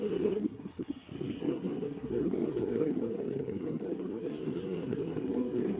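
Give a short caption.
Wind buffeting the microphone.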